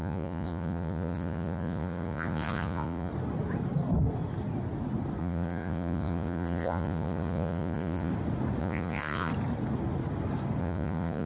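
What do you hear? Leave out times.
Shallow water sloshing and swirling around the legs of a person wading, a steady low rushing.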